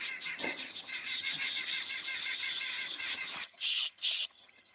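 Pishing, a person imitating a tufted titmouse's alarm call to draw in songbirds: a rapid run of squeaky, chattering notes, then two short hissing 'pssh' bursts about four seconds in.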